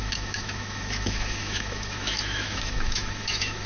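Scattered light clicks and taps of an ATX computer power supply's circuit board, metal case and output cables being handled as the board is refitted, with a quick cluster of clicks near the end, over a steady low hum.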